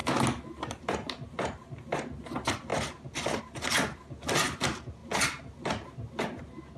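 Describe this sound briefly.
Inkjet printer printing a page: an irregular run of mechanical clicks and clatter as the paper feeds and the print head works.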